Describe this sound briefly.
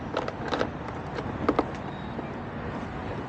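Steady background rumble outdoors.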